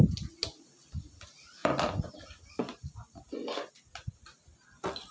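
Handling noise: a scattering of short clicks and light knocks, with a couple of brief rustles, as wires and a test light are moved about and set down on a tabletop.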